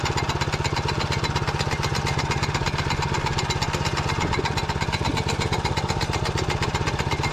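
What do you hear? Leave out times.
Motor Sich walk-behind tractor engine running steadily under load at about 1900 rpm while pulling a potato digger.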